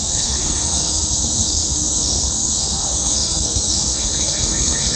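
Steady outdoor insect chorus, a high pulsing trill of crickets, with a low rumble underneath. A quick run of faint chirps comes near the end.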